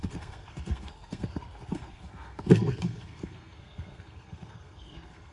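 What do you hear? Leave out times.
Horse cantering on sand arena footing: a rhythm of dull hoofbeats that fades as the horse moves away.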